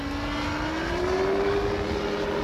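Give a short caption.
Motorized hang glider's engine and propeller droning steadily overhead.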